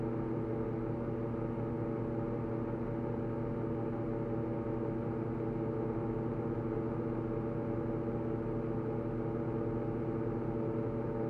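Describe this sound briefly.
A steady mechanical hum made of several held tones over a light hiss, unchanging in pitch and level.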